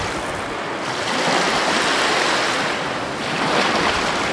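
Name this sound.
ocean water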